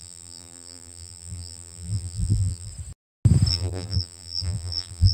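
Insects chirping in grass and brush: a steady high buzz with a sharper chirp repeating a few times a second, over low dull bumps.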